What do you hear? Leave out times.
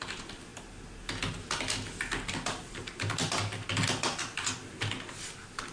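Typing on a computer keyboard.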